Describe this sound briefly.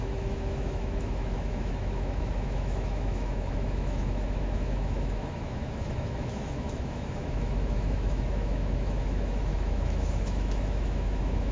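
Scania G410 truck's diesel engine running at highway speed with road noise, heard from inside the cab as a steady low drone.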